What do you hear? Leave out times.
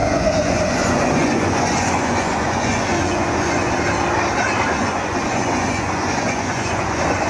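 Diesel-hauled express passenger train passing close at speed.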